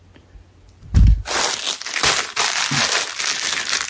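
A thump about a second in, then continuous crinkling and rustling of a mail package's packaging as it is handled and opened by hand.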